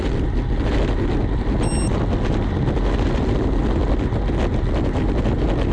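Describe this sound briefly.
Steady rushing wind on the microphone with road noise, from riding a road bike at speed.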